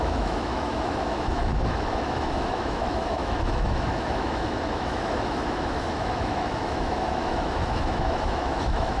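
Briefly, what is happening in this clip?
American Pacemaker 20x192 engine lathe running under a cut, its tool parting into the joint to take the blind end off a large telescopic hydraulic cylinder: a steady rumble with the grind of the cut.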